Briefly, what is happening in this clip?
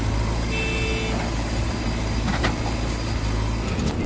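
Diesel engines of a backhoe loader and a tractor running steadily close by.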